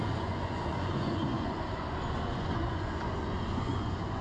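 Double-stack intermodal freight train's container well cars rolling past close by: a steady, loud rumble of steel wheels on rail.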